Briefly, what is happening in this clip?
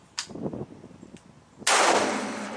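Swiss Arms PE 90 semi-automatic rifle (the civilian SIG 550, in 5.56x45 mm NATO) firing single shots, each ringing out briefly.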